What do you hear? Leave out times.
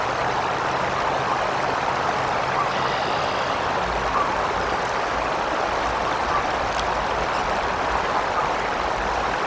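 Steady outdoor rushing noise at a nest microphone, with faint high bird chirps and short calls a few times.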